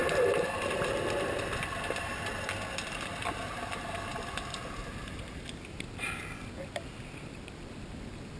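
Muffled underwater ambience heard through a waterproof camera housing: a faint hiss with scattered small clicks, loudest at first and fading away.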